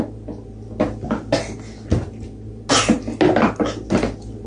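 Scattered short crunches and clicks of people eating fried chicken at a table, the sharpest about three seconds in.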